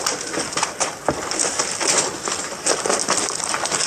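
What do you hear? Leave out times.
Airsoft gunfire in close quarters: many scattered sharp clicks and snaps of electric airsoft guns firing and BBs striking the barricades, coming in irregular bursts.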